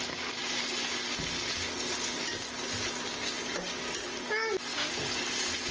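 Food sizzling in a frying pan as it is stirred, with a few soft knocks of the utensil against the pan.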